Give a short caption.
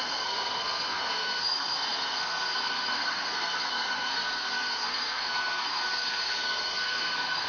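Rail snow blower running steadily as it clears snow from the tracks: a rushing blast of air and snow with a steady high whine held throughout.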